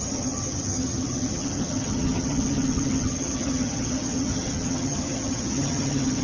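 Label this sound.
truck engine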